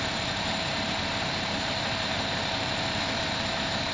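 Fire engine's diesel engine idling steadily, a constant low throbbing rumble with a thin steady whine over it.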